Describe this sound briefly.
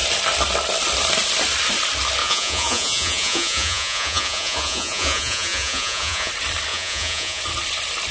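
Raw mutton pieces sizzling steadily in hot oil in an aluminium pressure cooker, just added to the pan. A perforated steel skimmer stirs them, scraping and clinking against the pot now and then.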